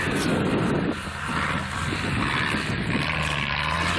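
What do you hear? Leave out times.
Engine of a modified off-road 4x4 revving hard as it takes a run-up through swamp mud, the revs rising and falling under load.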